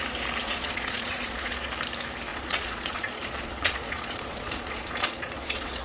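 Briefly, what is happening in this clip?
Eggs frying in hot oil on a dosa tawa: a steady sizzle with frequent sharp crackling pops.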